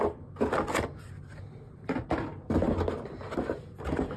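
Cardboard and molded paper-pulp packaging being handled and lifted out of a box, then a metal microphone boom arm pulled from its tray. Irregular scrapes, rustles and knocks come in a cluster at the start and again from about halfway in, with a quieter gap between.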